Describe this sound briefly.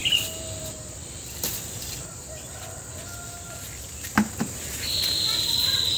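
Insects calling.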